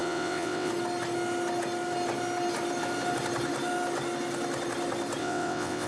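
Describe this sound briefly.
Hydraulic forging press running with a steady, even-pitched mechanical hum while hot steel sits between its dies.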